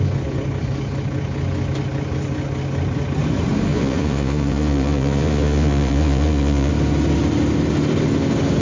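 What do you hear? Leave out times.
Dennis Trident double-decker bus's diesel engine heard from the upper deck. It idles.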